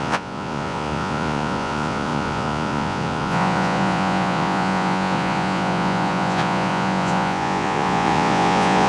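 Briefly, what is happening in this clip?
Small electric blower running with a steady hum and rush of air, forcing air into a burning stump. The level jumps abruptly a few times.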